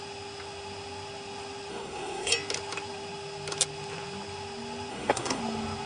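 Steady electrical hum with three small clusters of sharp clicks and taps, the sharpest about three and a half seconds in: small tools and a thin wire being handled at the clamped memory stick during hand soldering.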